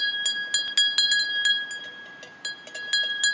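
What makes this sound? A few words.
cowbell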